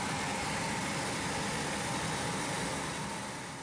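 Steady machine noise with a faint hum, fading out over the last second.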